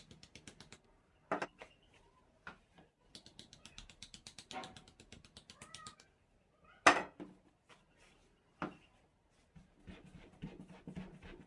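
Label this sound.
kitchen tool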